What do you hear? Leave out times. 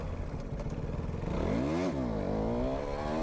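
Motorcycle engine revving.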